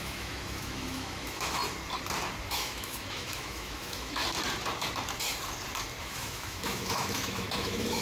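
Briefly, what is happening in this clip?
Stainless-steel rice cups clinking and knocking against each other and the steamer tray as they are lifted out and stacked.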